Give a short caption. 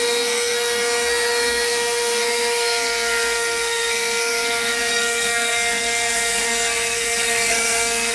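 MPCNC router's spindle motor running at steady speed, a high whine with overtones.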